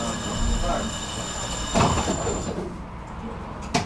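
Tram running on its rails, with a steady high whine that cuts off about two and a half seconds in. A knock comes about two seconds in and a sharp click near the end.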